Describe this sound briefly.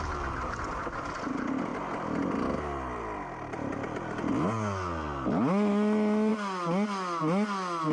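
2001 Honda CR125R single-cylinder two-stroke motocross engine being ridden.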